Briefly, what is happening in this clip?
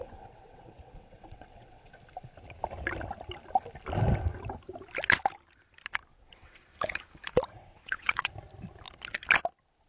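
Muffled underwater water sounds picked up by a GoPro in its waterproof housing, broken several times by loud, irregular bursts of splashing and bubbling as the swimmer moves through the water and breaks the surface.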